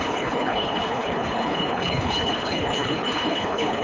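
Steady background noise with a faint high whine running through it.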